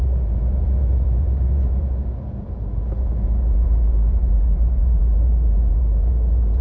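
Truck engine running with a steady low drone and tyre noise on the wet road, heard from inside the cab; it dips briefly about two and a half seconds in, then swells louder.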